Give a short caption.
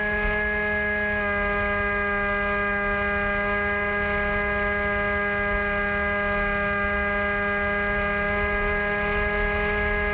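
Dynam Hawk Sky RC plane's brushless electric motor and propeller whining at a steady pitch, heard through the onboard camera.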